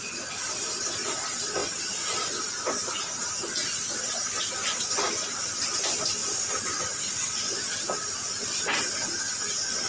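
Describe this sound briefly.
Handheld pet-grooming shower sprayer hissing steadily as water runs onto a dog's coat in a stainless-steel tub, with scattered knocks.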